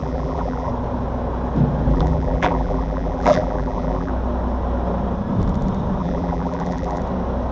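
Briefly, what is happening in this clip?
A Freightliner Cascadia semi tractor's diesel engine running as the truck backs up, growing louder as it nears.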